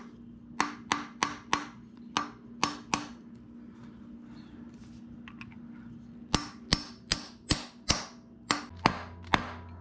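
Hammer tapping on a socket to drive a pilot bearing into the back of a Ford Coyote 5.0 V8's crankshaft. The sound is two runs of sharp metal-on-metal taps, several a second, with a pause of about three seconds between them. The bearing is not yet fully seated.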